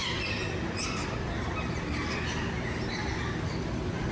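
Birds chirping and squawking over a steady background noise, with short sharp calls near the start and about a second in.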